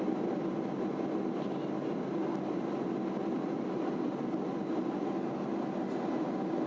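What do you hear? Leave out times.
Steady cabin noise inside a Boeing 767-300 airliner in flight: an even drone of engines and airflow with a low hum, holding level without change.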